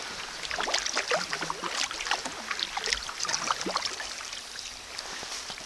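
Sea kayak paddle working calm water: faint dripping, trickling and small splashes of water off the blade, with scattered irregular drips throughout.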